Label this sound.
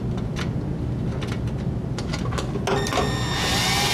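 drill driver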